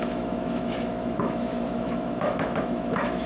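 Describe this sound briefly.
Wooden spoon knocking and scraping against a sieve and the bowls as melted marshmallow mixture is strained and pushed through the mesh. The clicks and knocks are irregular.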